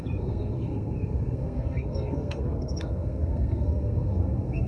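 Distant jet airliner climbing away after takeoff: a steady, low engine rumble that grows a little louder, with faint bird chirps scattered over it.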